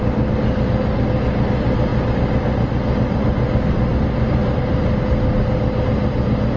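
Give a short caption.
Explosive demolition of a concrete exhaust stack.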